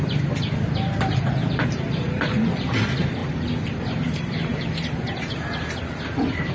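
Birds chirping in short, frequent calls, with the odd light click of hands eating from steel plates.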